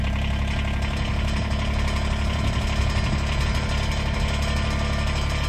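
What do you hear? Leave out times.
Kubota BX23S compact tractor's three-cylinder diesel engine running steadily.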